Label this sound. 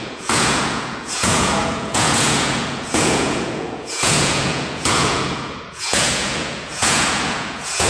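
punches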